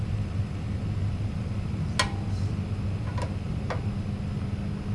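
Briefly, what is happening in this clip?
Small single-cylinder pit bike engine idling steadily.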